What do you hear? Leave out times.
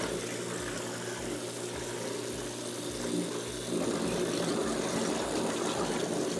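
InSinkErator Contractor 1000 (1 HP) garbage disposal running with the tap on, grinding pineapple and melon scraps.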